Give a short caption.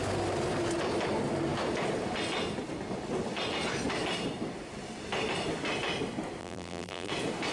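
Freight train of container wagons passing close over a level crossing.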